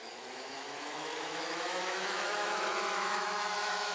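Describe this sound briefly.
DJI Phantom quadcopter's four electric motors start and run with a steady whine.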